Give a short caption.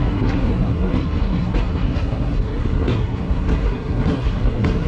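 Passenger train running on the track with a steady rumble, its wheels clicking irregularly over rail joints, under CRRC passenger coaches.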